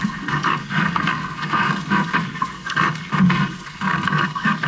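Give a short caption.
Water rushing and splashing along the hull of a six-person outrigger canoe under paddle, swelling and easing in a steady rhythm with the strokes.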